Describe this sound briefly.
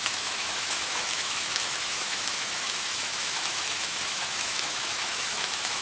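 Steady rain on a tin roof.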